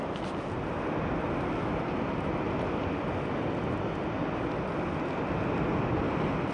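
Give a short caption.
Steady wind noise outdoors.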